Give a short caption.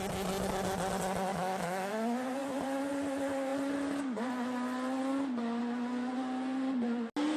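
Rally car engines revving hard on a tarmac stage: the engine note climbs and drops again and again as the cars accelerate and shift through the gears.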